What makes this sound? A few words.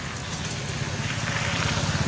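vehicle engine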